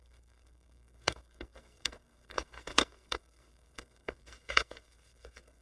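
Scissors snipping through printed paper in a series of short, quiet snips, starting about a second in, with the loudest snip near the end.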